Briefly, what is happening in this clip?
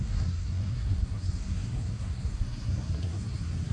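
Insects chirping in a steady pulsing rhythm over a constant low rumble.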